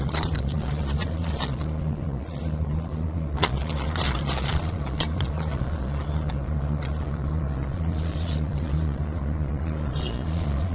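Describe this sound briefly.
A vehicle engine idling with a steady low hum, with a few light clicks and scuffs scattered over it.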